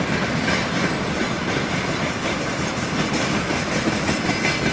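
Railway tank cars of a freight train rolling past: a steady rumble of steel wheels on rail, with the clack of wheels running over rail joints.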